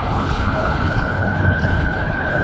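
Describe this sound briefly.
Siren wailing.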